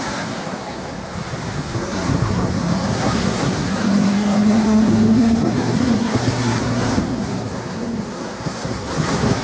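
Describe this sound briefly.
Strong wind buffeting the camcorder microphone in gusts, over choppy water washing below.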